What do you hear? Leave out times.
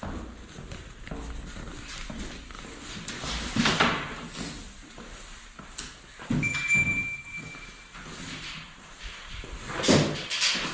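Footsteps and camera handling noise while walking down stairs and across an empty tiled hall.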